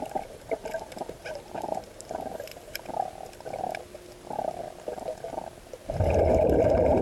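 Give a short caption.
Scuba diver breathing through a regulator, heard underwater.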